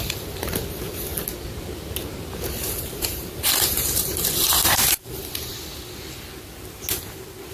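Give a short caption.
Dry fallen leaves rustling and crackling in short spells.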